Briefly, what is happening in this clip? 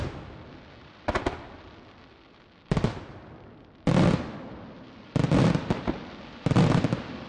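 Aerial firework shells bursting one after another.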